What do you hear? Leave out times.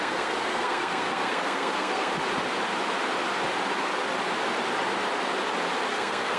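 Steady, even hiss that does not change throughout, with a few faint low thumps here and there.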